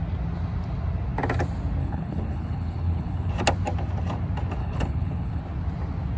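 A few small metal clicks and light scrapes of bolts and hardware being fitted by hand into a rear spoiler's mounting brackets, the sharpest click a little before three and a half seconds in, over a steady low background rumble.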